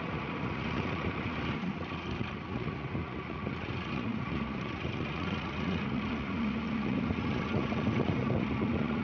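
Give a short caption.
Tractor diesel engine running under load as it drives the hydraulic grab loader lifting sugarcane.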